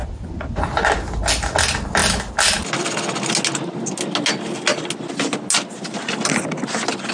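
Scattered light clicks and knocks of a budget Zoom suspension fork being worked loose and slid out of a bicycle's head tube, metal parts tapping against each other and the frame; the sharpest knock comes about five and a half seconds in.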